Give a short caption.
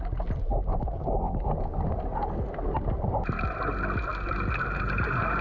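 Boat under way: a steady motor hum over rushing water, with wind rumbling on the microphone.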